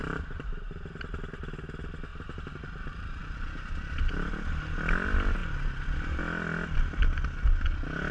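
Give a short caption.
KTM 250 SX-F dirt bike's single-cylinder four-stroke engine revving up and down while being ridden, with heavy wind rumble on the microphone and clatter from the rough ground.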